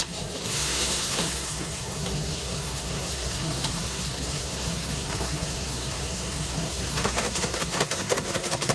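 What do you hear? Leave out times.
Chicken and petai beans sizzling in a wok while a metal spatula stirs them, scraping and clicking against the pan.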